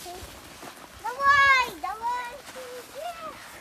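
A young child's high-pitched, wordless call lasting under a second, starting about a second in, with its pitch rising and then falling, followed by a few shorter, softer vocal sounds.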